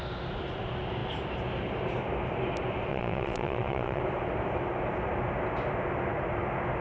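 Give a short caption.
Steady rumble and rush of an ICE 3 high-speed train running at speed, heard from inside the passenger car, with a steady hum underneath and a few faint ticks.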